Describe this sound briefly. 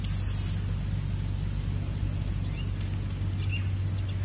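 Outdoor field ambience: a steady, high insect drone with a few short bird chirps over a low rumble.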